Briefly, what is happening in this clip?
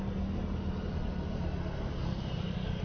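Motor scooter riding along a road: a steady engine hum under rushing wind and road noise on the camera microphone.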